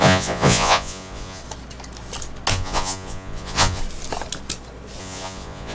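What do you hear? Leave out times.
Cardboard trading-card box being opened by hand: the inner box sliding out of its sleeve, the lid lifted and the cards taken out. It comes through as a scattered series of sharp taps and short scraping rustles.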